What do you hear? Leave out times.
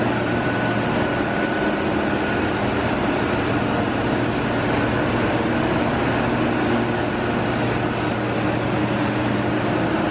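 Steady machine running noise: a constant low hum with a faint high whine over a noisy hiss, unchanging throughout.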